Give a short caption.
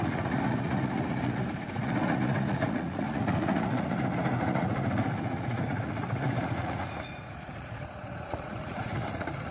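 Tractor engine running steadily while driving a rear-mounted shredder that chops banana stalks, the engine note shifting a couple of times.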